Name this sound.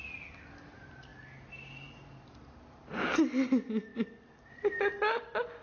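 dog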